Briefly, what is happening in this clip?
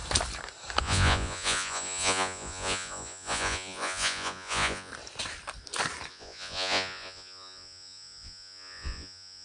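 Footsteps of one person walking at a steady pace on a wet, stony dirt track, each step a short scuff or crunch of gravel and mud.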